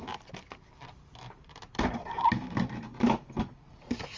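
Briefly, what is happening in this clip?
Paper and plastic craft tools handled on a cutting mat: soft rustling and sliding of paper and card, broken by several sharp knocks as a paper trimmer is moved off the mat and tools are picked up and set down.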